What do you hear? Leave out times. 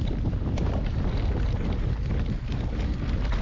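Wind buffeting the microphone of a mountain bike in motion, with frequent small knocks and rattles from the bike over rough ground.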